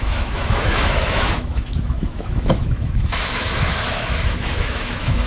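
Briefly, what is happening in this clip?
Water spraying hard from a hose nozzle, rinsing washed-off soap.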